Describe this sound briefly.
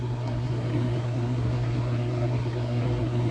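A steady low mechanical hum from a machine running in the room, even and unchanging.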